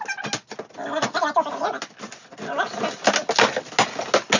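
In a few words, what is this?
packing tape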